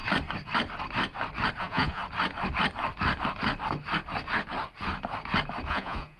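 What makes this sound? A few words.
router plane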